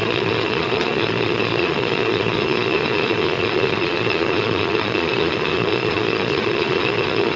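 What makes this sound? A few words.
machine hum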